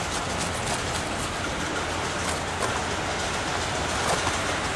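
Steady rumbling background din of a busy market, with a couple of light knocks from a knife working through a giant jackfruit, one about three seconds in and another about a second later.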